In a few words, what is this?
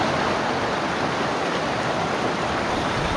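stream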